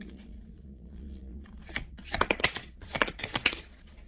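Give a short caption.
A tarot card deck being shuffled by hand: scattered crisp clicks of cards.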